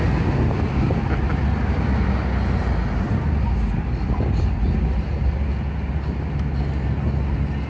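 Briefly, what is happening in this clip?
BMW E46 328i's 2.8-litre straight-six heard from inside the cabin while driving, over road noise.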